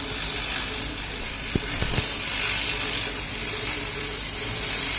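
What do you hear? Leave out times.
CO2 laser cutter at work: the cutting head's stepper motors hum in short tones that keep shifting in pitch as the head traces the stencil letters, over a steady hiss.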